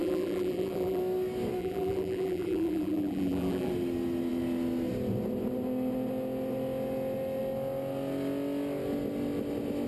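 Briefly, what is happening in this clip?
BMW M1 Procar's M88/1 straight-six racing engine, heard loud from inside the cockpit at full race pace.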